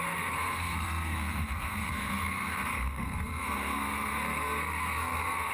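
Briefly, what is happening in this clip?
Aquila CR1 race car's engine heard from an onboard camera at racing speed, its pitch climbing and dropping over and over as it accelerates, changes gear and slows for corners, over heavy wind noise on the microphone.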